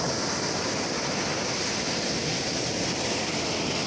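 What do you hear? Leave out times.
Rough sea surf breaking on a sandy beach.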